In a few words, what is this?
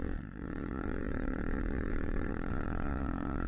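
snow bike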